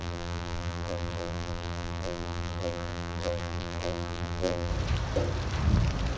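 Light rain falling: a steady hiss with faint scattered drop ticks over a low rumble.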